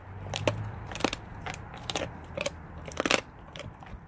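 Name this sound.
dog chewing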